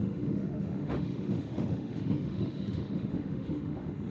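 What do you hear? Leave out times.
KRL Commuter electric train running, heard from inside the carriage: a steady low rumble of wheels on the rails.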